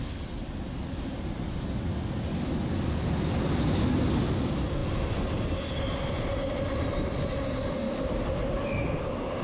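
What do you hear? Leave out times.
Long freight train hauled by an EH500 electric locomotive passing through a station without stopping.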